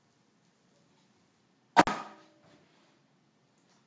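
Wooden multi-wire soap loaf cutter closing: one sharp wooden clack about halfway through as the hinged frame comes down onto its base, with a short ringing after it.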